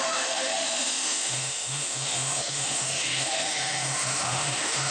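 Engines of 50cc two-stroke motocross bikes buzzing and revving as they race, their pitch rising and falling.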